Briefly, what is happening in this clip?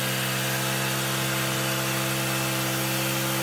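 Wood-Mizer LX150 portable band sawmill: its engine idles.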